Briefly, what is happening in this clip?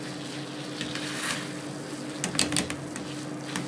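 Wire strainer clinking and scraping against a metal saucepan of hot water on a gas burner as pieces of fish are blanched and lifted out, over a steady hiss and low hum.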